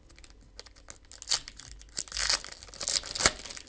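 A foil basketball-card pack being torn open by hand: the wrapper crinkles and rips in several short bursts that get louder, with one sharp crack about three and a half seconds in.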